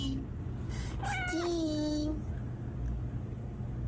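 A domestic cat meowing once, a single call of about a second starting a little over a second in.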